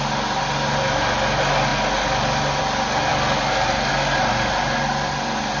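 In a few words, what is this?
cigarette rolling machine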